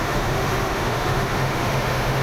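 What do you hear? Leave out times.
Truck's diesel engine running steadily while driving, heard from inside the cab, with road and wind noise underneath.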